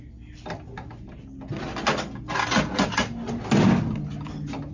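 Knocks and clatter from hands working the parts of a manual metal lathe, building to a burst of several sharp knocks and one heavy thunk about four seconds in, over a low steady hum.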